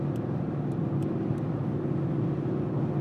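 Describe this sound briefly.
Alfa Romeo 156 at high motorway speed, heard from inside the cabin: a steady drone of engine, wind and tyre noise that slowly falls in pitch and loudness as the car slows from about 210 to 150 km/h.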